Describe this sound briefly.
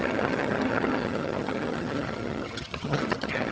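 Mountain bike rolling fast down a dirt and gravel trail, making a steady rushing noise from the tyres and bike. A few sharp knocks come from bumps.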